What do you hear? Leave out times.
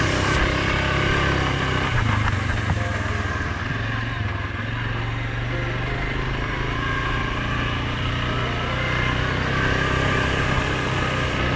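Suzuki King Quad 750 ATV's single-cylinder four-stroke engine running while riding along a dirt trail, its pitch falling and rising several times as the throttle is eased and opened.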